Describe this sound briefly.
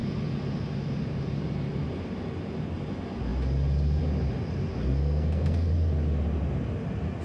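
New Flyer D40LF diesel city bus heard from inside the cabin, its engine running at a steady low idle.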